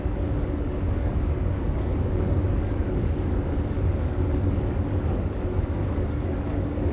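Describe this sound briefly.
A tour boat's engine running steadily: a low, even drone with a few faint humming tones over it.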